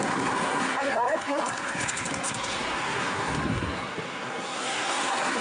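Cars passing on the road close by: tyre and engine noise swells and fades, and a second vehicle approaches near the end.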